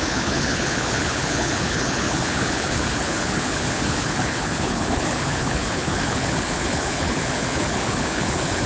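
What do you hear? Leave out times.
Rain-swollen mountain stream and waterfall rushing, a steady dense noise of water.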